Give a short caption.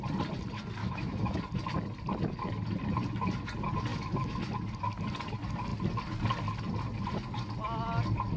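Horse-drawn wagonette rolling over a dirt and grass track: a steady low rumble with constant rattling and knocking of the carriage, heard through a camera clamped to the wagon's frame.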